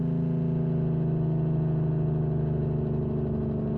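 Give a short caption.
Semi truck's diesel engine running as the truck drives, heard from inside the cab.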